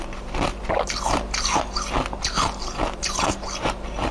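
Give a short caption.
Close-miked biting and chewing of frozen jelly: a dense, continuous run of sharp crunches and crackles.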